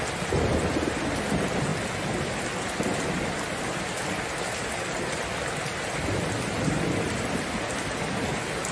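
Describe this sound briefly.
Steady rain with low rolling thunder rumbling underneath.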